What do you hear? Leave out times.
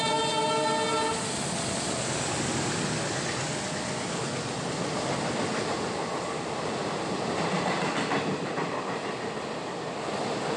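Express train running through the station at speed.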